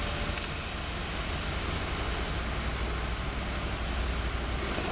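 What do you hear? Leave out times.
Demolition excavator's diesel engine running steadily under load while its attachment breaks away brickwork.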